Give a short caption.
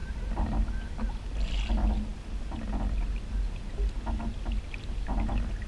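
Canoe paddle strokes on calm water: irregular splashes and gurgles of the paddle and of water running along the hull of a Northstar Northwind Solo canoe, over a steady low rumble on a hull-mounted microphone.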